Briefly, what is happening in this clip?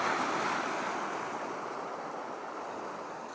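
Small sea waves washing in over a pebble beach.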